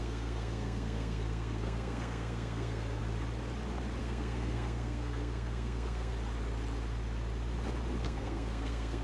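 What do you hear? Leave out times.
Excavator's diesel engine running steadily over an even hiss, with a few short knocks and clunks.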